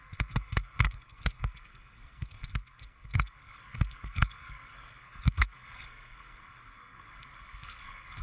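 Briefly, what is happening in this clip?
Snowboard sliding over packed, wind-ruffled snow: a steady scraping hiss with frequent sharp knocks as the board and camera jolt over bumps.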